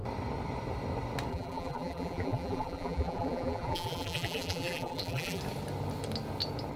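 Steady rushing of a lit gas burner under a frying pan. About halfway through, light crackling and sizzling join in as pressed garlic drops into the hot olive oil.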